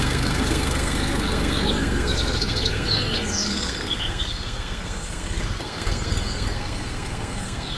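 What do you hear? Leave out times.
Several birds chirping and calling in short, repeated notes over a steady background noise.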